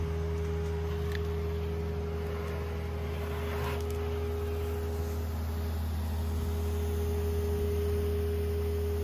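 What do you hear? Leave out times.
Boss Vac hydrovac unit with its 4310 vacuum blower running steadily, a loud low drone with a steady hum, as the vacuum tube sucks up soil and water from a hole loosened by a water wand.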